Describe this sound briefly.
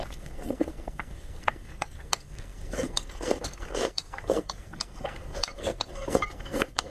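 Close-miked eating: a person chewing and biting food.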